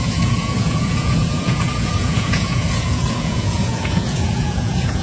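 House fire burning: a steady low rumble with a few sharp crackles. A faint siren slowly wails up and then down.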